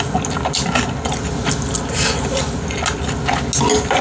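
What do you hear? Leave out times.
A person chewing and biting mouthfuls of braised chicken and rice, with chopsticks and a spoon clicking against ceramic bowls. The clicks are the loudest sounds.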